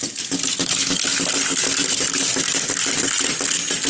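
Battery-operated Chubby Puppies toy puppies switched on and running: a steady, rapid plastic clicking and rattling from their walking mechanism over a low buzz. It is a loud toy.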